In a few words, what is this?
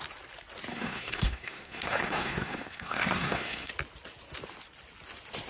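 mushroom picking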